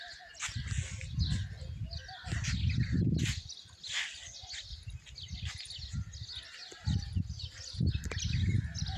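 Small birds chirping and calling in scattered short notes, with irregular low rumbles and thuds on the microphone that are loudest a little after three seconds and again around eight seconds.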